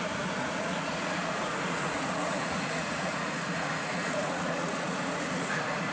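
Steady, even din of a busy exhibition hall, with no single sound standing out.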